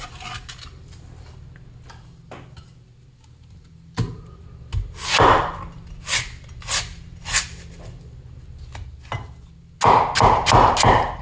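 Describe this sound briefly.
Big vintage Chinese cleaver chopping red onion on a wooden cutting board.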